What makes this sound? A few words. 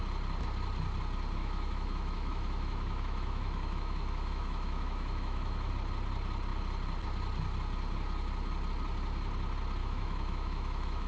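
concrete mixer truck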